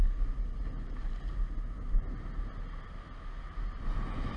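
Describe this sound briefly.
Surf washing up on a sandy beach.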